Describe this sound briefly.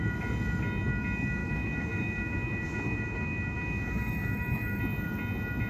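Passenger train passing a level crossing.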